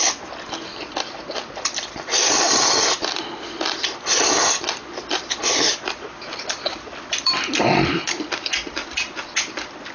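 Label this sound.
noodle slurping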